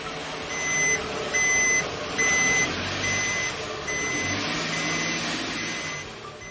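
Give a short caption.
Pickup truck reversing through deep snow: its engine running and tyres pushing through the snow.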